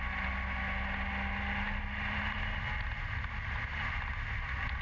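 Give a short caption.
Triumph Trophy touring motorcycle's engine running at road speed, its note rising and falling slowly as the throttle eases on and off, under steady wind and road noise.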